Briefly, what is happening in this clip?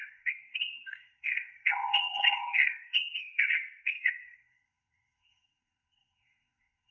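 Yellow-vented bulbul (trucukan) singing: bubbly runs of quick chattering notes.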